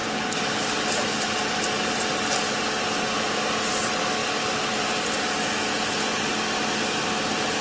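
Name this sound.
background hum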